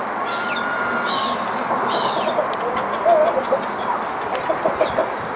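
Mallard giving a run of short, low calls in quick succession from about halfway in, over a steady background hiss, with a few faint high small-bird chirps earlier.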